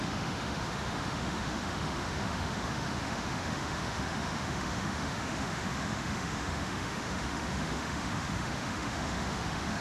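Waterfall pouring over rock ledges: a loud, steady rush of water.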